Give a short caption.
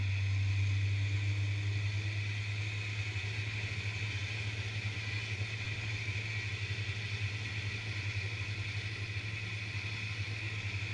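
Polaris snowmobile engine running steadily under way along a packed snow trail, with its track and hiss of travel.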